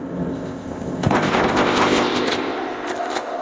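Skateboard with eight wheels (doubled trucks) rolling on the skatepark deck. About a second in comes a burst of sharp clacks and rattling from the board and wheels that then eases back to the rolling rumble.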